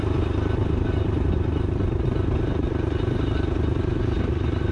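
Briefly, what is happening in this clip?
2022 Honda Navi's small single-cylinder engine running steadily while the bike is ridden along a road, heard from the rider's seat with wind and road noise.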